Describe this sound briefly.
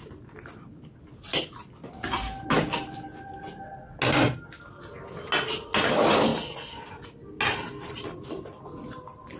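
Metal spoons clinking and scraping against steel plates as two people eat, in irregular quick strikes; a few strikes ring briefly.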